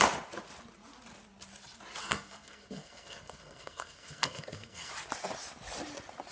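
A long cardboard box being opened and handled: the cardboard scrapes, rustles and knocks as its flap is pulled open, with a few sharp loud scrapes, the loudest just after the start.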